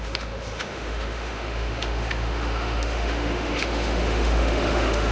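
Fork and spoon clicking and scraping lightly against a plate while eating, over a low rumble that swells from about a second in toward the end.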